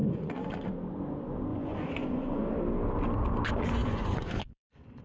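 Hands rummaging in the plastic under-seat storage compartment of a Kymco Xciting S 400 scooter, searching for its tool kit: scattered scrapes and clicks. Under them is a steady vehicle rumble that grows louder until the sound cuts off abruptly near the end.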